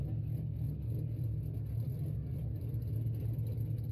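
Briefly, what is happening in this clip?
Modified Ford Mustang's exhaust idling with a loud, steady low rumble.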